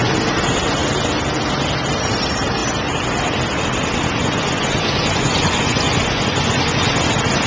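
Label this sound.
traffic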